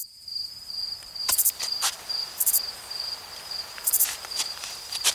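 Insects chirping in a steady, pulsing high-pitched trill, with a few sharp clicks scattered through it.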